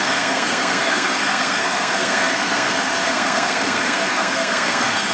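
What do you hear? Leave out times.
Blowtorch flame running with a steady loud hissing rush.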